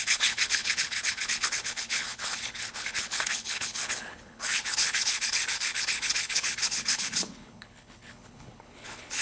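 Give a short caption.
800-grit sandpaper rubbed by hand over rough primer on small car AC vent bezels.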